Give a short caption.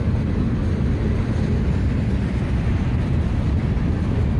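A mixed freight train's cars rolling past at trackside: coal hoppers, covered hoppers and tank cars. Steel wheels on the rails make a steady, unbroken low rumble.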